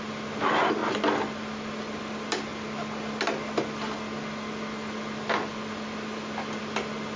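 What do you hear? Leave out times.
Scattered clicks, taps and knocks of memory cards and metal chassis parts being handled and set down on a metal-topped table.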